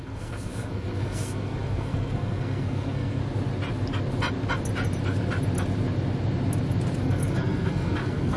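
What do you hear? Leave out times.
Steady low hum of the car heard from inside its cabin, with a blue heeler (Australian cattle dog) panting and giving a few short whines.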